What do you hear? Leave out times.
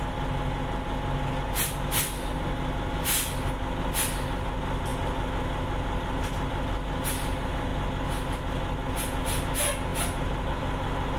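A 1989 Gillig Phantom transit bus's Detroit Diesel Series 50 inline four-cylinder diesel running steadily.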